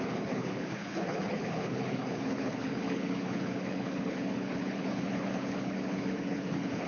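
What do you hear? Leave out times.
Pratt & Whitney R-4360 Wasp Major 28-cylinder radial engine from a Convair B-36, running on a test stand with its propeller turning.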